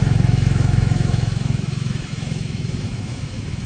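A motor vehicle engine, like a motorcycle, runs with a low hum and fades out about two seconds in. Near the end comes one brief, sharp, high-pitched squeak, the loudest sound in the stretch.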